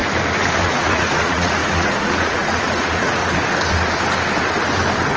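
An audience applauding: dense, steady clapping at an even level.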